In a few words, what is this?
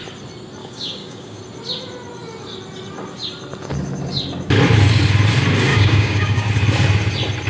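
bird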